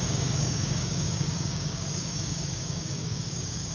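Steady outdoor background noise: a low, even rumble under a constant high-pitched hiss.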